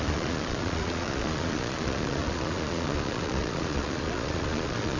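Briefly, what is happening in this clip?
Rushing water of a mountain headwater stream.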